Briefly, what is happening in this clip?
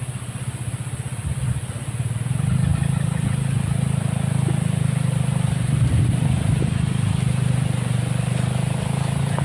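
Low engine rumble of vehicles running nearby.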